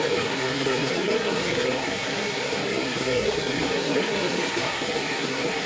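Velleman Vertex K8400 3D printer printing: its stepper motors whine in short notes that keep changing pitch as the print head moves, over the steady hum of its cooling fans.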